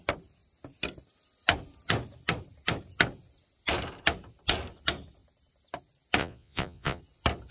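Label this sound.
hammering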